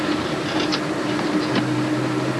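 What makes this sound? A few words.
car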